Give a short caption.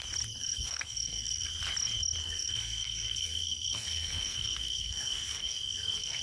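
Crickets and other insects chirring steadily in a high tone, with a pulsing trill above it, and scattered short clicks and rustles.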